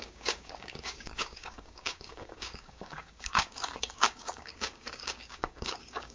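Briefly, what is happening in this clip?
Close-miked chewing of Chapagetti black-bean noodles and green onion kimchi: a steady run of wet mouth clicks and crunching bites.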